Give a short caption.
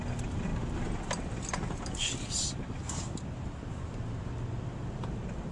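Car interior road noise while driving: the engine and tyres drone steadily, heard from inside the cabin, with a few light clicks and rattles.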